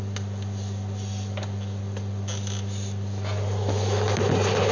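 Steady low electrical hum, with a few faint scattered clicks. Near the end a hiss swells and a couple of sharp clicks sound.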